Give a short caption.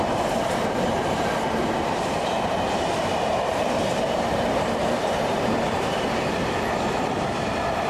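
A train running through the station: a steady rumble of wheels on rail that holds the same level throughout.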